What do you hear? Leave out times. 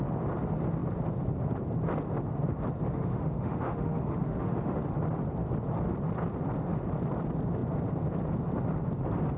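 Triumph Speed Twin 1200's parallel-twin engine running steadily at cruising speed, under heavy wind rush on the camera microphone.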